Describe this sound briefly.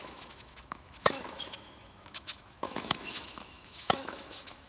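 Tennis rally on a hard court: sharp pops of a tennis ball struck by rackets back and forth.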